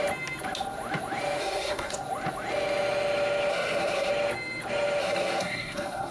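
Keling 381 oz-in stepper motors on a CNC-converted 7x10 mini lathe driving the carriage and cross slide through a program: a steady multi-tone whine that breaks off and restarts several times, with pitch glides as the motors speed up and slow down. A few sharp clicks are heard along the way.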